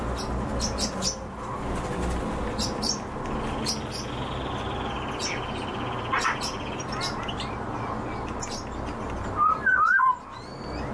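Caged Eurasian golden oriole calling: scattered short high chirps, a soft rasp for a couple of seconds, and a brief warbled whistle about nine seconds in, the loudest sound.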